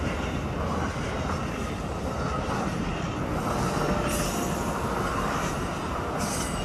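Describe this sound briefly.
Amtrak GE P42DC diesel locomotive's air horn sounding the close of a grade-crossing signal: a long blast, a short one and a long one.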